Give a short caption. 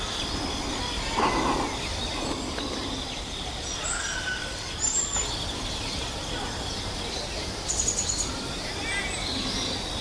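Outdoor natural ambience.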